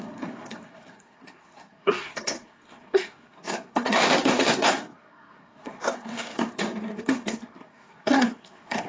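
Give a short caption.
Hand tools working on the steel parts of a buggy chain-drive spool: snap-ring pliers and a bearing puller clicking, clinking and rattling against the metal hub and brake disc in an irregular run of sharp taps.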